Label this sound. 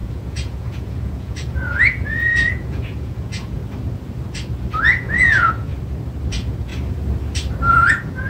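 parrot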